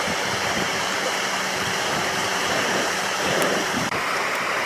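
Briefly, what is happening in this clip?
Running water of a stream: a steady rushing hiss that shifts in tone several times.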